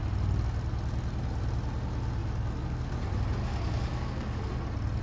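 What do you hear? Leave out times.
Crane truck's engine running steadily with a low drone.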